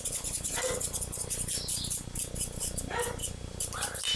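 Stiff, dry paintbrush scratching over a plaster figure in quick back-and-forth strokes. A few short, high yelps are heard along with it. A sharp click and a low knock come near the end.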